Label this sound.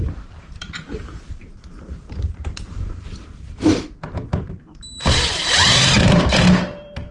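cordless drill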